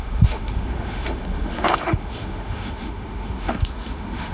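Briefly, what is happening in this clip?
Rottweiler puppies suckling milk.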